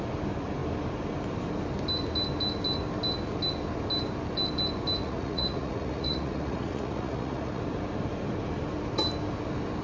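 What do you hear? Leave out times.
Somogyi Home FKF 59201 wall-mounted fan heater giving short high beeps as its remote-control buttons are pressed.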